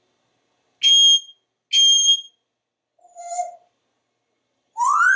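African grey parrot whistling: two high, steady, beep-like notes, a short lower note, then a rising whistle near the end.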